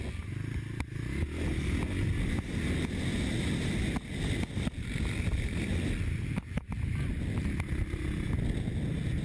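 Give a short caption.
Motocross motorcycle engine, a 1983 Husqvarna TC 500, running hard under load. The throttle is opened and closed again and again, so the engine note keeps rising and falling, with a few brief cuts.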